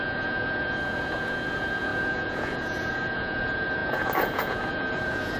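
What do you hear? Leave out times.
MIG welder setup: a steady high electrical whine.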